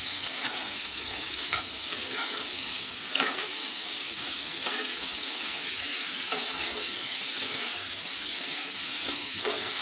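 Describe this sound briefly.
Diced vegetables sizzling in oil in a non-stick frying pan over a gas flame that has just been turned up, stirred and scraped with a wooden spatula.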